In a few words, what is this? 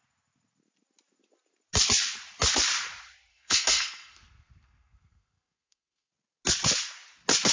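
suppressed rifle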